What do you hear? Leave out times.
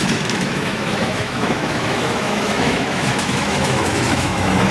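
Electric motor and gears of an HO-scale model steam locomotive humming as it runs along the track, the hum wavering in pitch and level.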